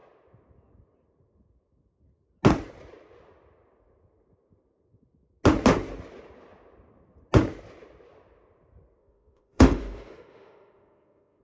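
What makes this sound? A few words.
rifle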